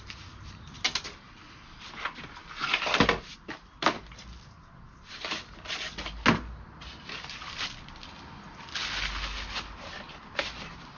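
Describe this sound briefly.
Unboxing an electric scooter: cardboard, polystyrene packing blocks and the scooter's parts knocking and scraping, with plastic wrap rustling, in an irregular run of knocks and rustles.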